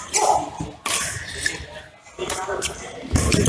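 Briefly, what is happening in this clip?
Badminton rackets striking a shuttlecock during a doubles rally.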